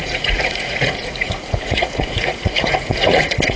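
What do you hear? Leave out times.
Continuous water splashing and rushing close by from paddle strokes and a racing canoe's hull moving fast through river water, with many irregular small splashes.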